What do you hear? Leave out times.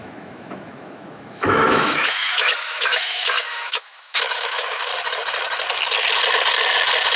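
Cricut Maker cutting machine's motors running after the Go button is pressed.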